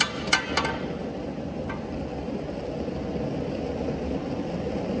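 Small electric 5-ton log splitter rigged as a forging press, its motor and hydraulic pump running with a steady hum. Three sharp metal clanks in the first second and one more about two seconds in, as the hot steel spike is shifted with tongs against the press's dies.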